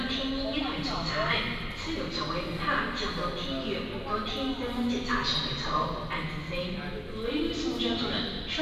THSR Yunlin Station, Taiwan - Station Message Broadcast
Station Message Broadcast, In the station hall